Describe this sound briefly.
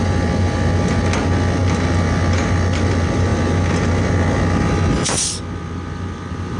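Air-conditioning condensing unit running with a steady hum.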